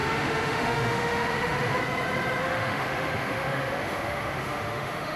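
JR Kyushu N700S 'Kamome' shinkansen pulling out of a station: its traction motors whine, the tones rising slowly in pitch over the train's rumble as it picks up speed, growing gradually quieter as it draws away.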